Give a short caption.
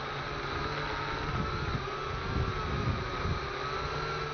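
A drone's electric motors and propellers whining steadily, the pitch drifting slightly up and down as the craft manoeuvres.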